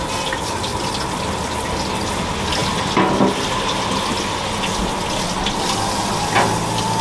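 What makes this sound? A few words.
water tap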